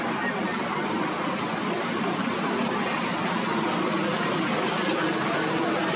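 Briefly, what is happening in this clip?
Steady outdoor background noise with indistinct voices mixed in, growing gradually louder.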